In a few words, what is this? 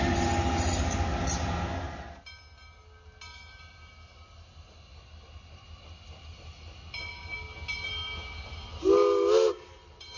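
steam whistle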